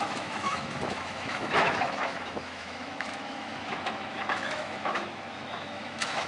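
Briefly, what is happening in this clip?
Volvo tracked excavator's diesel engine running steadily while the machine crunches through the timber roof and walls of an old wooden building: repeated cracking, snapping and splintering of wood.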